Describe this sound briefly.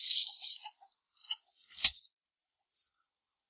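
Leftover kitchen scraps being tipped and knocked out of a metal pail onto wood-chip bedding: a few short noisy bursts.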